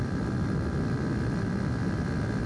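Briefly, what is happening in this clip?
Propeller aircraft engine running steadily in flight, loud and close, its tone drifting slightly in pitch.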